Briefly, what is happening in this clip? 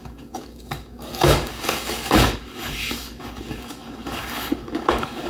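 A cardboard box and plastic packaging being handled as the contents are slid out: soft rustling and scraping with a few sharp knocks.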